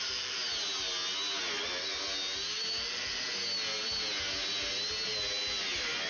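Corded angle grinder cutting into the steel inner tank of a water heater, throwing sparks. Its high whine wavers up and down as the disc bites and eases off in the metal.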